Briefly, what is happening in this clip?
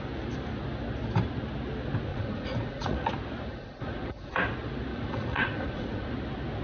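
Kitchen knife cutting a peeled potato into chunks on a wooden cutting board.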